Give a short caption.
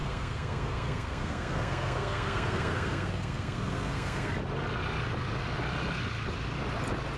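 Motorcycle running steadily through city traffic: a constant low engine drone under wind rushing over the microphone.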